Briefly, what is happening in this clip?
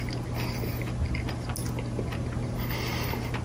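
A person chewing a mouthful of sweet pretzel loaded with candy, nuts and marshmallow toppings, with faint crunching and mouth sounds. A steady low hum runs underneath.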